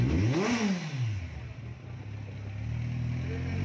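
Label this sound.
motorcycle exhaust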